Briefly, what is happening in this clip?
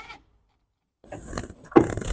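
A power drill driving a self-tapping screw into the cart frame stops a moment in, its whine dropping away. After a short silence come scattered knocks and clatter of handling.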